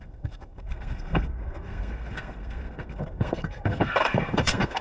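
Small wooden slat pieces knocking and clacking as they are handled on a wooden workbench: scattered light knocks, coming faster near the end.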